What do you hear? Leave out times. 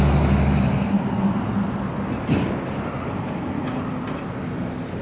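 Excavator demolishing a building.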